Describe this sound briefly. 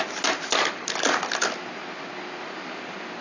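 Irregular clicks, taps and rattles of plastic toys being handled and set down on carpet. They come in two spells.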